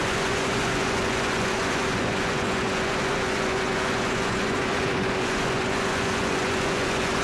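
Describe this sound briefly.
Wind and airflow rushing over an RC plane's onboard camera microphone at close to full loudness.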